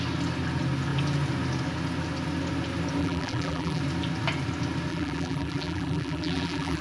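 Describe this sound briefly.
Vegetable pakoras deep-frying in hot oil in a black iron wok: steady sizzling with scattered small pops, over a steady low hum.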